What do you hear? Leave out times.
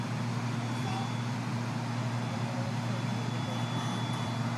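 Steady low hum from a stopped light rail car's onboard equipment and ventilation, with a thin high-pitched whine over it.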